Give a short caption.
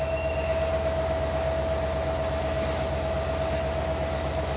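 Railway locomotive running close by as it moves slowly through the station, a loud steady drone with a constant humming tone.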